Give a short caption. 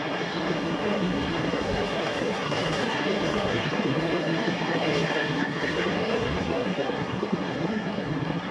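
Container freight train's wagons rolling past on the rails, with a dense rumble of wheels and thin high squealing from the wheels.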